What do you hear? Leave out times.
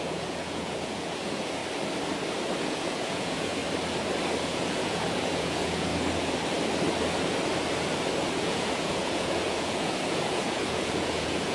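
Steady rushing of running water, an even noise with no breaks.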